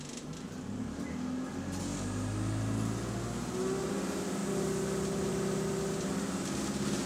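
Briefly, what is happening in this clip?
Bus diesel engine heard from inside the saloon, pulling away.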